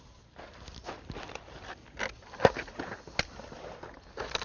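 9mm cartridges being thumbed one at a time into a Kahr CW9 pistol magazine: a string of small, irregular clicks and snaps, two of them sharper than the rest.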